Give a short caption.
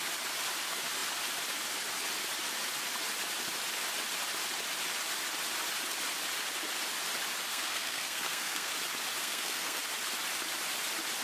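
Steady rush of water jetting from an inflow pipe into a shallow concrete tank crowded with catfish, mixed with the splashing of the fish at the surface.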